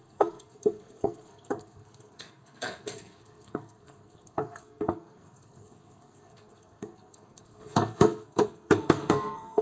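Wooden spoon stirring a bubbling sauce in a frying pan on high heat while the wine reduces, giving irregular wet knocks and pops two or three times a second, with a quieter stretch midway. Near the end a stainless steel pot is handled on the hob: a quick cluster of metallic clatter with a brief ring.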